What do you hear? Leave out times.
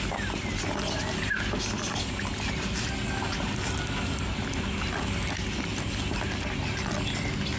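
A litter of Bangkaew puppies lapping supplementary milk from a bowl: a steady scatter of small wet clicks and patters.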